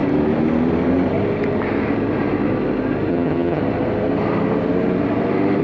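Kawasaki ZX-10R sport bike's inline-four engine running at steady moderate revs while riding, with wind noise on the helmet microphone; the engine pitch rises gently near the end as the throttle opens a little.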